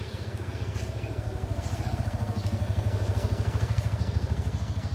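A vehicle engine running close by with a steady, fast, low putter. It grows a little louder around the middle and eases slightly near the end.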